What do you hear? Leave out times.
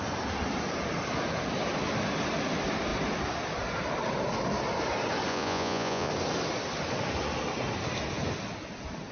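Small waves breaking and washing up a sandy beach, the surf swelling and fading in long surges, with some wind buffeting the microphone.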